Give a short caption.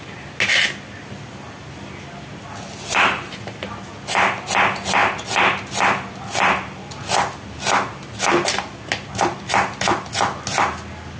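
Knife chopping shallots on a plastic cutting board.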